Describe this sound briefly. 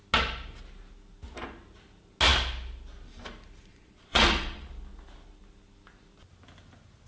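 Steel low-profile mill clamps set down one by one on a steel bench top.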